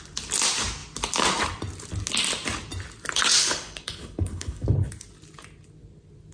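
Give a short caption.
Hands squeezing and kneading a large mass of glossy slime in a glass bowl: wet squelching with quick crackling clicks in bursts, with short quieter pauses between squeezes.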